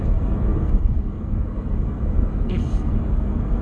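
Steady road and engine noise inside a moving car's cabin, a low rumble, with a brief hiss about three seconds in.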